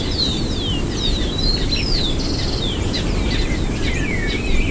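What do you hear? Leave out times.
Chorus of many small birds chirping and calling over each other in quick, sweeping notes.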